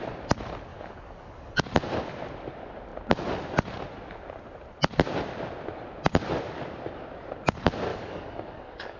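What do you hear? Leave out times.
A consumer fireworks battery (cake).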